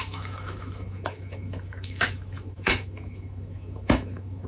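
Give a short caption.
Plastic FreeStyle Libre glucose-sensor pack and applicator being opened and handled, giving a series of sharp, irregular clicks and taps.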